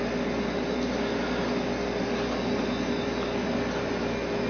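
Steady background machinery hum with a faint hiss and a few held low tones, unchanging throughout; the hand-crimping of the dough makes no distinct sound.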